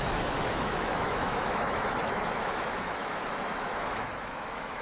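Match heads packed in a homemade cannon burning off in a big flare of flame: a loud, steady rush of fire that slowly dies down, dropping a little about four seconds in.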